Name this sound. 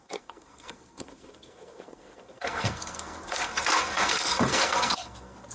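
computer hardware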